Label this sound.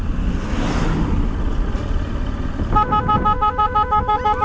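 vehicle horn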